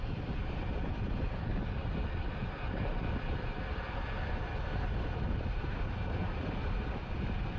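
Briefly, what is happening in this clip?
Steady wind rushing and buffeting over a chest-mounted GoPro's microphone as the road bike rolls along.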